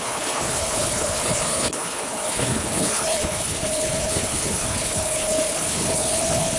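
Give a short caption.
Tough Master 1000 W wet-and-dry cyclonic vacuum switching on and running steadily with a whine while it sucks up water into its clear bin.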